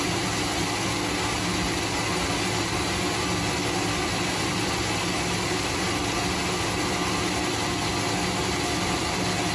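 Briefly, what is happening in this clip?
Homemade band sawmill running steadily as its blade saws through a large teak log: an even, unbroken machine noise with a constant hum.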